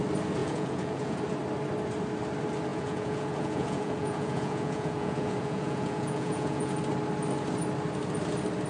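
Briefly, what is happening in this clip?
Cabin sound of a NABI 40-LFW bus under way: its Cummins ISL-G natural-gas inline-six and Allison B400R automatic transmission running at a steady pace, a steady whine over road noise.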